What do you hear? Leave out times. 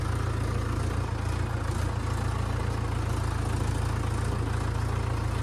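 Farm tractor's diesel engine running steadily at an even speed.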